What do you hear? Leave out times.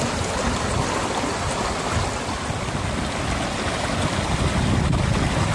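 Steady rushing of running water, like a stream.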